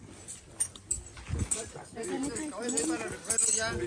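Indistinct voices of people talking in the background, getting a little louder in the second half, with a few light clicks and knocks.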